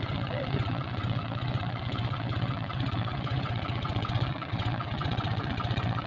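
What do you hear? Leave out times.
John Deere 5050D tractor's three-cylinder diesel engine running steadily under load as the tractor strains to climb a muddy bank with its front wheels lifted off the ground.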